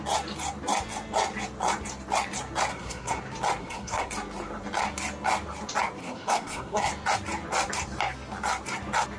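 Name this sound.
tap water, knife chopping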